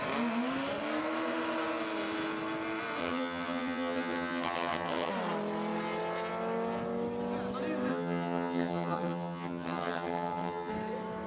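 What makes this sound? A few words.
race car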